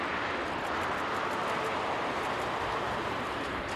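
Boeing 787-9 jet airliner on its landing roll just after touchdown, its engines giving a steady, loud rushing roar.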